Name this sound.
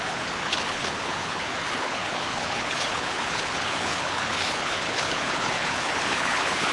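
stream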